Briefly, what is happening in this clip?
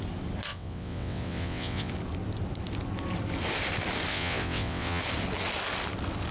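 Wood campfire crackling with scattered sharp pops.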